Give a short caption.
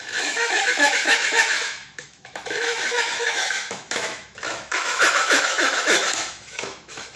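A hand tool scraping an opening in a grey electrical enclosure box.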